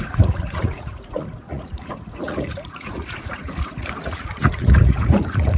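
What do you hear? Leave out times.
Lake water lapping and splashing against a boat's hull in uneven bursts, with wind buffeting the microphone.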